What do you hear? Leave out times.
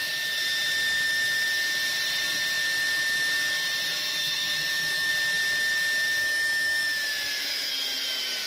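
Spindles of a double-head CNC wood router (two 3 kW water-cooled spindles) running with a steady high whine.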